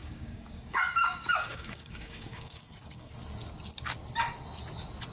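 A dog barks three short times in quick succession about a second in, with one weaker call a few seconds later. A metal chain leash clinks throughout.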